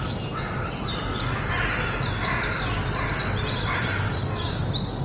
Avenue Nekkersgat, Uccle, Belgique - finally peace 5
Région de Bruxelles-Capitale - Brussels Hoofdstedelijk Gewest, België - Belgique - Belgien, 22 March 2020